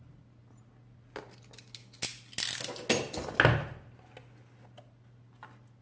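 A cardboard phone box being opened by hand, its seal broken and its lid worked loose. A run of clicks, scrapes and rustles comes from about a second in to about three and a half seconds in, the loudest with a dull thump.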